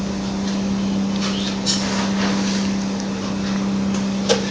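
A steady low hum with a single light click near the end.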